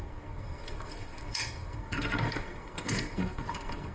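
A few light metallic clicks and clinks as an elliptical's tension cable fitting is handled and hooked onto the tension hook in the steel frame tube, loudest about one and a half and three seconds in.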